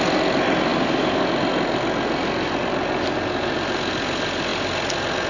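Large farm tractor engine running steadily under load, with a dense, even mechanical rush; it cuts off abruptly near the end.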